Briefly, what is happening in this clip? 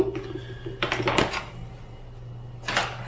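Handling of plastic supplement containers on a cabinet shelf: several short knocks and clatters as tubs and bottles are picked up and set down, over a steady low hum.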